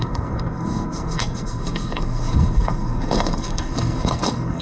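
Hand tools clinking and knocking against the metal parts of an off-road vehicle's front hub and axle during repair work: a handful of sharp clicks and knocks at irregular intervals, the loudest about one and a half seconds in.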